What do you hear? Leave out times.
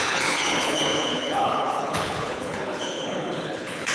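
Table tennis balls striking bats and tables in several games at once in a large hall: a steady, irregular stream of short, high pings.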